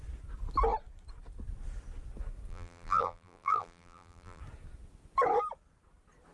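Hunting dog giving four short, sharp barks a second or two apart, the last one a little longer, while it works a mink gone to ground in rock crevices.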